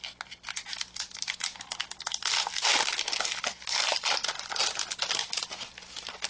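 Plastic wrapper of a Topps MLS trading card pack being torn open and crinkled: a dense run of crackles, loudest in the middle, that stops shortly before the end.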